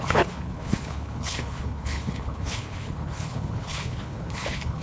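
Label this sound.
footsteps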